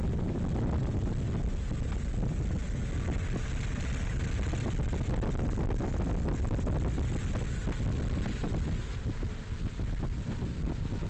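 Vehicle in motion: a loud, steady rumble of engine and road noise, with wind buffeting the microphone.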